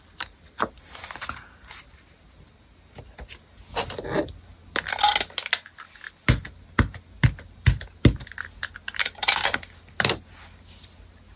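Rubber stamps being handled and pressed onto a clear acrylic block: small clicks and brief rustles. About two-thirds of the way in come about five sharp knocks, about two a second, as a black ink pad is dabbed onto the mounted stamp, then a short rubbing patch.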